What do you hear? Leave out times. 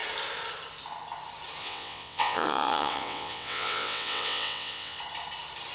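Gym weights clanking.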